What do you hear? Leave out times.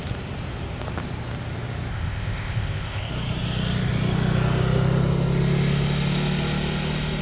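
A motor vehicle's engine passing.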